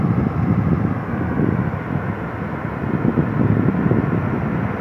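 Rough sea surf washing over a rocky shore: a steady, noisy rushing with no break, and wind on the microphone.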